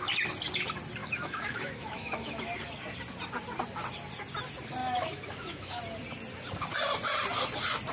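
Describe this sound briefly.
A flock of chickens clucking and calling while they feed, many birds at once.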